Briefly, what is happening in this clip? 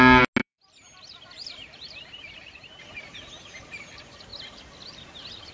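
A sequence of animal calls. First come two runs of short, high-pitched bird calls, four or five in each run. A long rasping, pulsing call follows.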